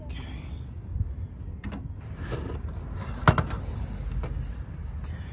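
Tanabe strut tower brace, an aluminium-and-steel bar, being handled and set onto the strut tower studs, giving a few light knocks and one sharp knock a little under three and a half seconds in.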